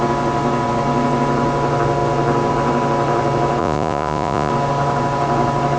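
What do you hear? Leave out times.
Steady electrical hum made of several held tones over a faint hiss.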